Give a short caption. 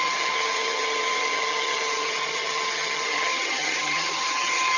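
Lupe Pure cordless stick vacuum running steadily as it is pushed over carpet, a rush of air under a steady high whine.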